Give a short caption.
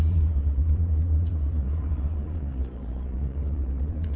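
Small scattered clicks of a bracelet and its clasp being handled while someone tries to fasten it on her wrist, over a low steady rumble.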